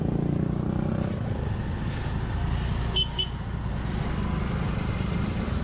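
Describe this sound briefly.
Motorcycle and scooter engines and passing road traffic close by, a steady low rumble, with people's voices talking now and then.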